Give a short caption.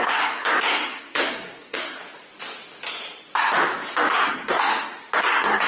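Table tennis balls clicking off paddles and bouncing on the table in a fast, continuous backhand drill, a quick even stream of sharp pings.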